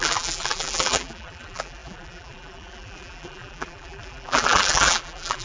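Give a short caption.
A tarot deck being shuffled by hand.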